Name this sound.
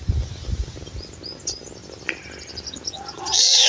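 cat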